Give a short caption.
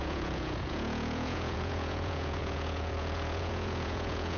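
Dirt bike engine being ridden along a trail, its pitch rising and falling again and again with the throttle, over a steady rushing hiss.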